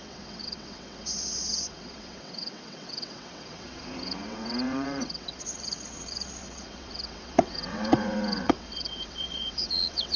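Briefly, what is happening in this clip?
Rural ambience: crickets chirping in a steady high pulse.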